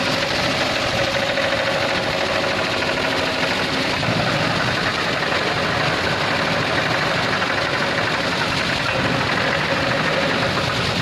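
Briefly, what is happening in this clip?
Water pouring over the top of a steel spillway flap gate as a steady rush, with a faint steady hum underneath.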